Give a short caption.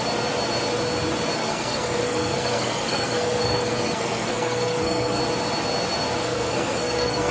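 Bissell bagless upright vacuum cleaner running steadily on carpet with a steady motor whine, sucking up lint and small debris.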